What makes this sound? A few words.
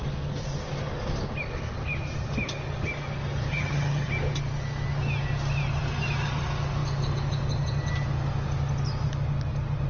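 RC truck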